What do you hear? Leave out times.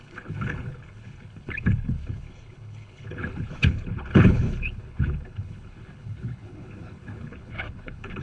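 Plastic sit-on-top kayak launching through light surf: irregular sloshes, splashes and knocks of water and paddle against the hull.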